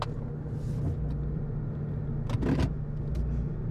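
Steady low rumble of a running car heard from inside the cabin. There is a short click just after the start and a brief noise about two and a half seconds in.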